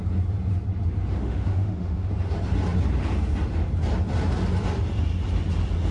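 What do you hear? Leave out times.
Tram running on its rails, heard from inside the car.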